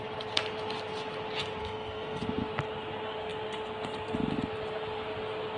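Steady room hum and hiss carrying one constant tone, with a few faint clicks and soft knocks from a young rose-ringed parakeet's feet and beak on a rolled paper calendar.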